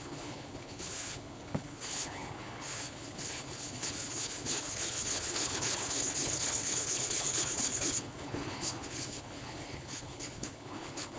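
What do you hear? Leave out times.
Worn felt-tip marker rubbing over paper in rapid back-and-forth colouring strokes, scratchy and dry because the marker is worn out.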